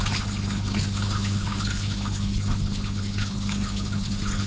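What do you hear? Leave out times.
Aquarium pump humming steadily at a low pitch, with water bubbling and trickling in the tank.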